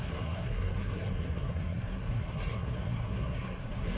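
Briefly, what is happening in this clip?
Truck engine running with a steady low rumble.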